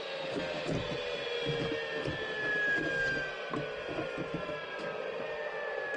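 Vinyl soffit panel being pushed and fitted into place under an eave, with light knocks and clicks, the strongest about half a second in. Behind it runs a steady drone with several tones slowly falling in pitch.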